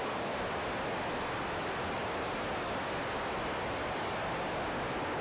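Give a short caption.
Model airplane in flight, heard through its onboard camera's microphone: a loud, steady rush of airflow and motor noise.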